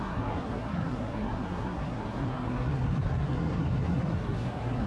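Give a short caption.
Steady street traffic noise, with a rough low rumble of wind on the microphone.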